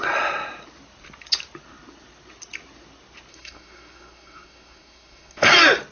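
Mouth sounds of someone tasting a sip of whisky: lip smacks and tongue clicks, with a short breathy vocal sound shortly after the start and a louder throaty exhale near the end.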